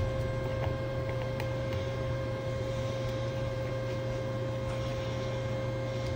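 Steady electrical hum with a few faint small clicks of a precision screwdriver working the tiny screws inside a Google Pixel 3 smartphone, the clearest about one and a half seconds in.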